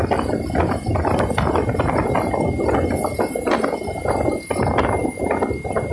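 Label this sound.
wind noise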